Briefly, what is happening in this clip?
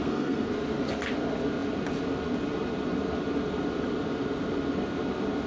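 Steady drone of a Chinese diesel-fired warm-air heater running.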